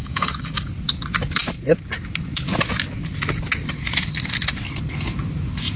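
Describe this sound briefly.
Scattered light plastic clicks and rattles as wiring connectors are handled and pushed onto a replacement steering-column clock spring, a few sharper snaps standing out, over a steady low hum.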